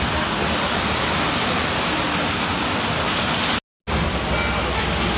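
Steady hiss of falling rain, even and unbroken, cut by a brief dropout to silence about four seconds in.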